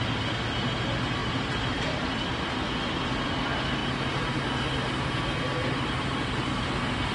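Machine-shop background noise: a steady low hum and hiss with a faint, steady high whine, unchanging throughout; it cuts off abruptly near the end.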